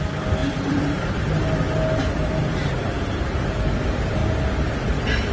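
Steady low rumble with a hiss over it, like traffic or a fan in the background, with no speech.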